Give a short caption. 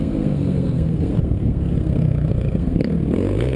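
2013 Suzuki RM-Z450's single-cylinder four-stroke motocross engine, heard on board while riding. It revs hard and falls off again and again.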